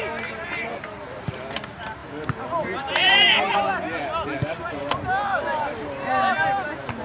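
Indistinct voices of players and spectators calling out across an open soccer field, with one loud, high-pitched shout about three seconds in and a few short sharp knocks.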